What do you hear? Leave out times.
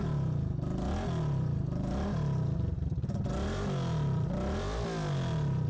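Hero Splendor's single-cylinder four-stroke motorcycle engine running through a free-flow silencer with its baffles (jali) removed: loud, open exhaust.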